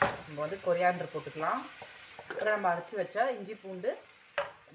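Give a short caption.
A tomato masala sizzling in a nonstick frying pan as it is stirred with a wooden spatula.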